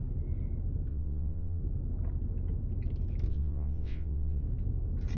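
A person sipping a drink and swallowing, with small wet mouth and lip clicks, over a steady low rumble inside a car.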